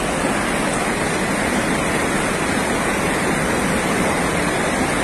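Muddy floodwater rushing down a street: a steady, even rush of water.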